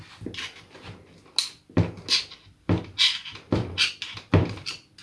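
Screwdriver and hands working on a submersible pump's plastic housing and shaft seal, pushing the seal into place: a string of irregular small knocks, clicks and scrapes of metal on plastic.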